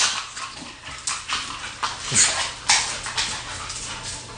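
American bulldog whimpering in short, scattered sounds, with its paws scratching and tapping against the television.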